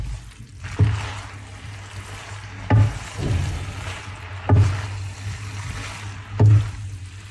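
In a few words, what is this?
stir-frying wok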